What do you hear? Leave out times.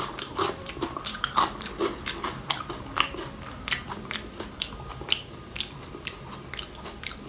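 Close-miked chewing of mouthfuls of rice and kidney-bean curry: a constant run of wet smacks and sharp mouth clicks.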